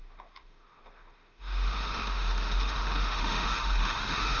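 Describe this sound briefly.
Dirt bike engine running and revving hard on an off-road trail, heard from a helmet camera with heavy wind rumble on the microphone.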